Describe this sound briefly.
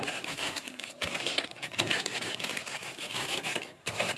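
Ridged potato chips crunching and crackling inside a sealed plastic snack bag as a wooden pestle is rolled and pressed over it, with the packet crinkling.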